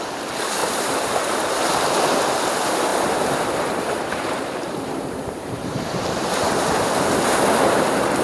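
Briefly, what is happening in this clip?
Sea surf washing onto the shore: a steady wash of water.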